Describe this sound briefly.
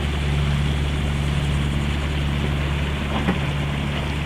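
A boat engine running steadily with a low, even hum, as the sailboat motors along, with a steady rushing hiss of wind and water over it.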